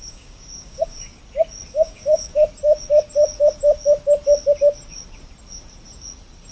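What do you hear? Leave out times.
Night insects chirping steadily.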